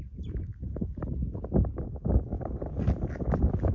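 Wind buffeting the microphone: an irregular, gusty low rumble with uneven thumps.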